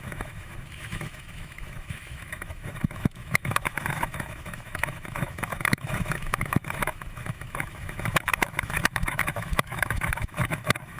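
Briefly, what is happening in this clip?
Mountain bike ridden fast down a dirt forest singletrack: a continuous rumble of tyres on the trail and rushing noise on the microphone, broken by frequent sharp rattles and knocks as the bike jolts over bumps.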